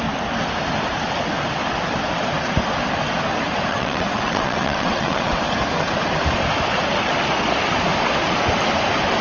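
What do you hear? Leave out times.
Shallow mountain stream running over rocks, a steady rush of water that grows slowly louder.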